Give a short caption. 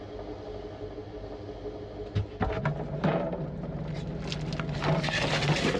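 Groceries and their packaging being handled and packed into a portable fridge: crinkling plastic and light knocks in several spells, over a steady low hum.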